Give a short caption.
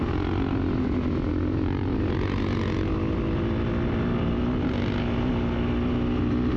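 Single-cylinder trail motorcycle engine running steadily under way, its pitch rising and falling gently with the throttle, with a few brief knocks.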